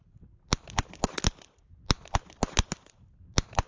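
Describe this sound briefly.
Revolver gunshots on an open range: many sharp cracks in quick clusters of several shots, with short pauses between the clusters.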